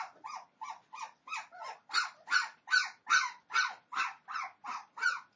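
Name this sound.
puppy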